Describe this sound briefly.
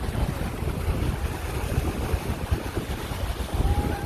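Small waves washing in over a flat sandy beach.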